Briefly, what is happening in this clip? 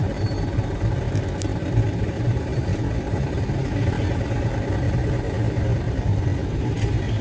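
Steady low rumble of motor vehicles on a busy city road.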